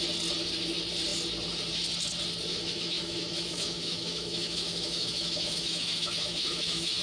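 A knife slicing a red bell pepper held in the hand, a few faint crisp cuts, over a steady hiss and a low hum.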